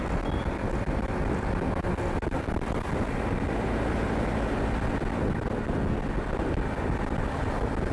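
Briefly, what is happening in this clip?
Bajaj Pulsar NS200 motorcycle riding at road speed: a steady rush of wind on the microphone over the running engine.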